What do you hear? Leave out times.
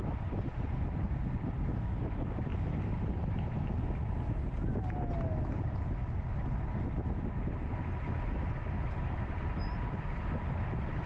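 Steady wind rushing over the microphone of a camera riding on a road bike at race speed, with road and tyre noise underneath and a faint steady tone throughout.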